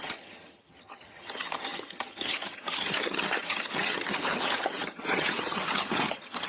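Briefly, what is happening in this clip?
Crumpled packing paper and wrapping crinkling and rustling under the hands as a potted orchid is unwrapped and handled, with scattered small clicks.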